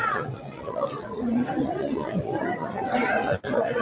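Audience chatter in a hall: many voices talking at once, none clear enough to make out, with a brief break in the sound near the end.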